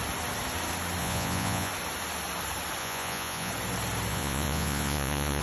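Muddy floodwater rushing and churning over boulders in a rain-swollen wadi stream, a steady dense roar. A low rumble under it swells about half a second in and again from about three and a half seconds in.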